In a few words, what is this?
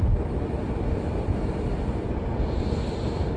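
breathing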